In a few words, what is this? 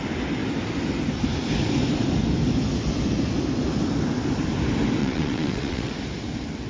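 ocean surf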